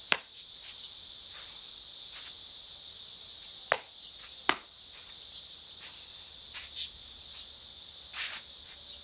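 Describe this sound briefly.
A steady, high insect chorus, with irregular sharp slaps and stamps from a xingyi quan practitioner's strikes and footwork on concrete, about seven of them loud and many fainter.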